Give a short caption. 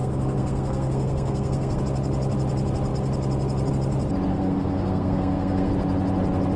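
Open-cockpit gyrocopter in flight: its engine and pusher propeller drone steadily over rushing air.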